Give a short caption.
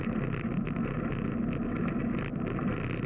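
Wind buffeting the bicycle-mounted camera's microphone, mixed with tyre noise on a concrete alley, as a bicycle rolls off from a stop and cruises at about 13 mph. The noise is loud and steady, with a low hum and frequent small knocks and rattles over bumps.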